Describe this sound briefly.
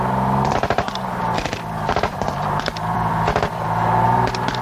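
Small-arms fire during an infantry assault exercise: rifles and machine guns firing many rapid, irregular shots.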